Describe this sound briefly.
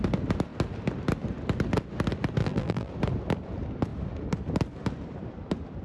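Kerala vedikettu fireworks barrage.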